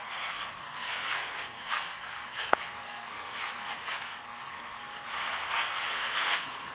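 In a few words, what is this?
plastic bag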